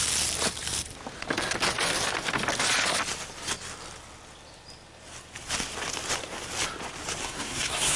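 Footsteps pushing through tall grass: an irregular run of rustling and crackling as stalks are brushed and crushed underfoot, easing off for a couple of seconds midway before picking up again.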